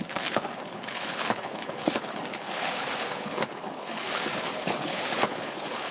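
Fireworks and firecrackers going off all around: many sharp cracks and pops in quick succession over a continuous crackle.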